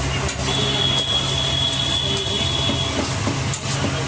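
A steady low hum, with a thin high tone holding for a couple of seconds, and a steel spatula scraping on a flat iron tawa near the end as an egg-coated paratha is flipped.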